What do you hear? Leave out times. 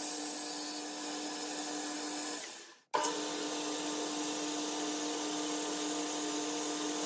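Boxford BUD lathe running steadily, its motor and spindle giving a constant hum, while a drill bit bores into brass stock held in the chuck.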